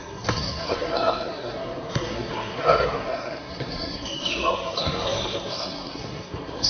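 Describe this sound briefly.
Basketball game sounds in a large gym hall: the ball bouncing on the wooden court in a run of short knocks.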